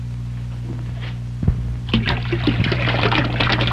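Water splashing and sloshing as small live fish are poured from a container into a glass aquarium tank, starting a little under two seconds in and continuing to the end. A steady low hum runs underneath.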